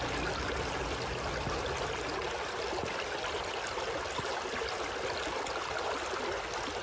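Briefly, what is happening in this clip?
Shallow river water flowing steadily over and between riverstones of a low stone weir, a continuous rushing trickle with small splashes.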